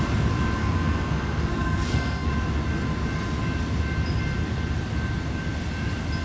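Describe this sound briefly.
BNSF freight train rolling past on the adjacent track: a steady low rumble of wheels on rail.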